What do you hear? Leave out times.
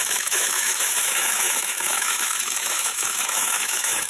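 Clear plastic bag crinkling as it is untied and pulled open by hand, with the bagged resin drills inside shifting and rattling.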